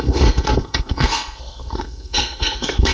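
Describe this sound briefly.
A small screwdriver prying the filler plugs out of a steel door's glass-insert frame to expose the screws: irregular clicks, snaps and scraping.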